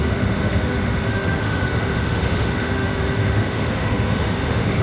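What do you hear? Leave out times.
Boondi batter frying in a wide pan of hot ghee, heard as a steady low rumble with a faint hum and hiss and no break.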